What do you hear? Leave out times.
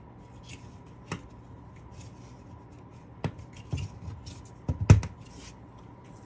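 Small walnut kumiko pieces being fitted by hand into a hexagonal lattice panel: light wooden clicks, taps and scraping, with a few louder snaps as pieces seat.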